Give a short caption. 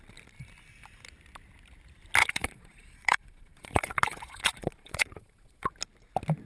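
Water sloshing and splashing in irregular bursts.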